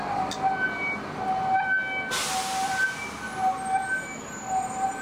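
Theremin played by hand: a string of short, separate held notes near the same middle-high pitch, each with a slight waver. A brief burst of hiss cuts in about two seconds in.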